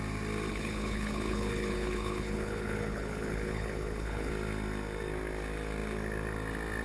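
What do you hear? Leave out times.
Villiers two-stroke engine of a Pengor Penguin amphibious ATV running steadily as the machine moves through the water, with water splashing against its hull.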